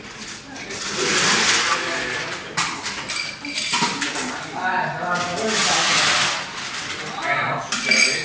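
Ice cubes scooped and rattling into two glasses, one after the other, in two long stretches about four seconds apart, with glassy clinks.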